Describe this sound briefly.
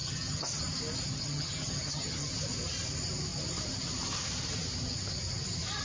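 Steady insect chorus, a continuous high-pitched buzz that holds the same pitch throughout, over a low steady rumble.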